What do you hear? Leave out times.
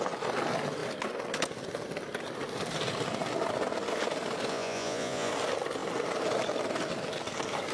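Skateboard wheels rolling over brick pavers, a steady rumble.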